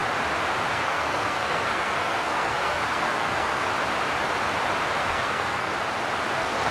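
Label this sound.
weir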